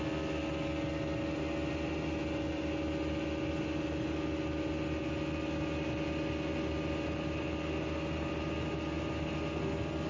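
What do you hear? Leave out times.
Speedboat engine speeding up.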